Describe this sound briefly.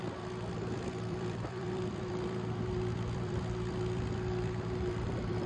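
Vintage tractor engine running steadily on the move: a constant low drone with a steady higher hum over it and rough rumble underneath.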